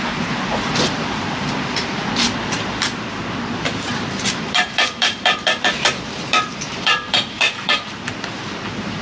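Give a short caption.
Steel brick trowels working mortar on a brick wall: repeated metallic scrapes and clinks of the blade on mortar and brick.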